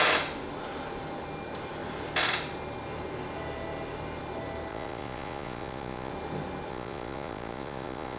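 Elisa 300 ventilator running its service-mode flow and over-pressure test with a steady hum and faint steady tones. Near the start there are two short bursts of hiss about two seconds apart, with a faint click between them.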